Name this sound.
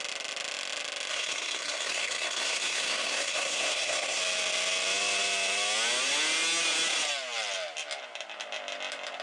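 ATV engine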